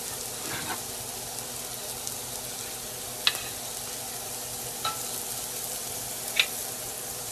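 Chopped onions frying in oil in a pot: a steady sizzle, with a few sharp clicks every second or two in the second half.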